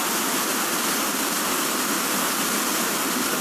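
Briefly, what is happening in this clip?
Loud, steady FM radio static: an even hiss from an RTL-SDR receiver as the distant RMF FM signal fades out below the noise.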